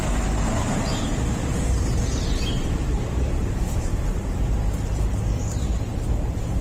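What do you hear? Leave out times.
Outdoor ambience: a steady low rumble like distant traffic.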